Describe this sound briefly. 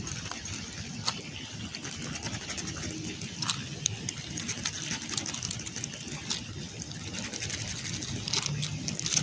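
Plastic scratcher scraping the coating off a scratch-off lottery ticket lying on brick, in short scraping strokes.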